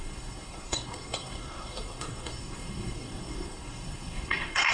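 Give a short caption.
Metal teaspoon clinking and ringing against a china mug as milk is stirred into coffee.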